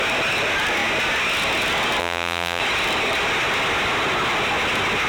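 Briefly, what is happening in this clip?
Mine-train roller coaster running along its track: a steady, very loud rush of wind noise and rumble on board the moving train.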